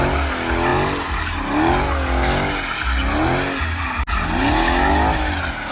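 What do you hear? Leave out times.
Dodge Challenger SRT's V8 revving up and down over and over, with tyre squeal, as the car spins donuts and burns out its rear tyres.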